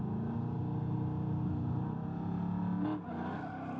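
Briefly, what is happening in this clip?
Two drag cars, a C5 Corvette and a fourth-generation Camaro, revving and holding their engines at the starting line.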